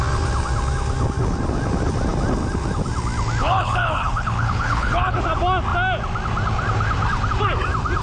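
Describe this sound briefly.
Police motorcycle siren on a fast warble.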